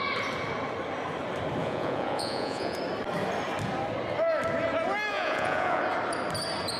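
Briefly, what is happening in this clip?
Basketball game sounds in an echoing gym: a ball bouncing on the hardwood court, short sneaker squeaks, and the voices of players and spectators calling out throughout.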